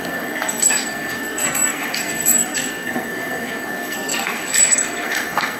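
A cat eating from a bowl: an irregular scatter of small crunches and clicks, busiest about two seconds in and again near the end.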